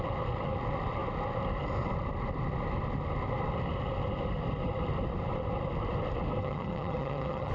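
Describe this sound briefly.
Steady rushing wind and road noise of travel at speed, with a few faint steady hums under it.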